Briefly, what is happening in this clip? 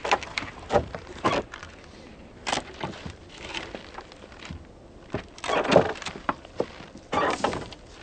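Wooden planks and beams being pried loose and knocked with iron crowbars: irregular knocks, thuds and cracking of wood.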